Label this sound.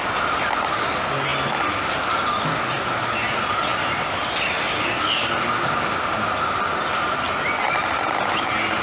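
insects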